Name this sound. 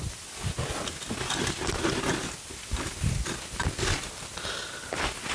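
hand drill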